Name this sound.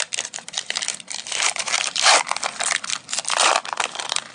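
foil wrapper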